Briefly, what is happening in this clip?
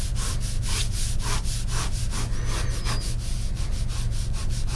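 Ballpoint pen scratching across drawing paper in quick, irregular strokes as lines are sketched in, over a steady low hum.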